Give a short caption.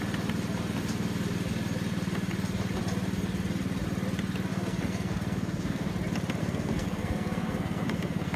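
Miniature ride-on train running along its track with a steady low hum.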